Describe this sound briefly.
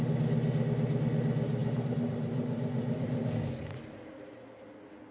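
1999 Camaro SS LS1 V8 running steadily through ARH long-tube headers and a GMMG cat-back exhaust.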